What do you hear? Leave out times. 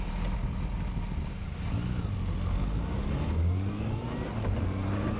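Yamaha Fazer motorcycle riding on wet roads.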